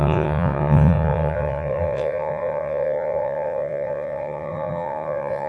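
Inside a car cruising at highway speed: a steady humming tone held over low road rumble, which eases off about one and a half seconds in.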